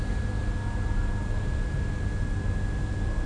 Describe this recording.
in der kraftzentrale auf dem duisburger zechengelände, riesige, leere industriehalle, zwei arbeiter beschäftigen sich mit einem 70er jahre fahrzeug, das brummen der hmi lampen, schritte, soundmap nrw, social ambiences/ listen to the people - in & outdoor nearfield recordings